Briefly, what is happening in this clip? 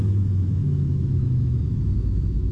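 Dynamic WT9 light aircraft's propeller engine heard from inside the cockpit, running steadily at climb power.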